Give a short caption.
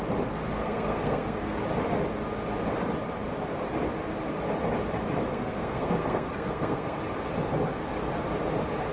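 Inside the carriage of a Tobu Railway commuter train running at speed: a steady rumble and rush of wheels on the rails, with a few steady whining tones running through it.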